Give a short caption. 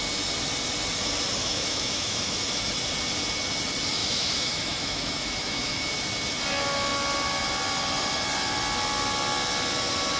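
Five-axis CNC woodworking machine (PRO-MASTER-T3A) running with its saw head working around a wooden blank: a steady mechanical noise overlaid by a whine.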